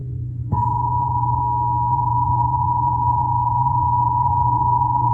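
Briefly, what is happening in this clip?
Emergency Alert System header played through a stereo's loudspeaker.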